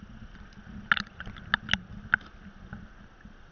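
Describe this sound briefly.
Kayak being paddled on the sea: water sloshing and rushing along the hull in a steady wash.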